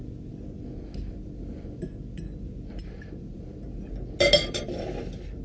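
Metal serving utensils tapping against a china bowl and plate as salad is served: a few light clicks, then a brief louder clatter of metal on the plate about four seconds in, over a faint low hum.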